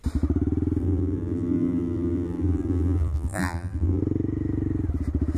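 Honda Grom's 125 cc single-cylinder four-stroke engine running at low, steady revs, coming in abruptly just after the start. A short clatter sounds over it about halfway through.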